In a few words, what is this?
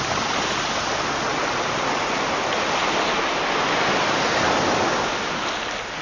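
sea waves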